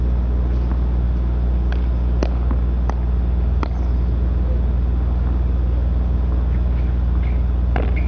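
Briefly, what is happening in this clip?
Steady low rumbling hum that dominates throughout, with a few sharp, isolated taps scattered through it.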